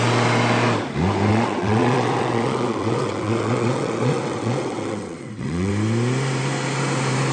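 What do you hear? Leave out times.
JCB backhoe loader's diesel engine working as the machine pushes soil with its front bucket.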